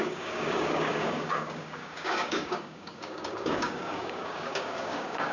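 ASEA traction elevator's automatic car doors sliding open, starting suddenly about a third of half a second in. Several sharp knocks and clunks follow.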